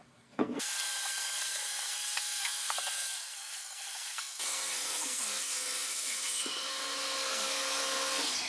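A few short wooden knocks, then an electric woodworking power tool running loud and steady for about eight seconds, winding down with a falling whine near the end.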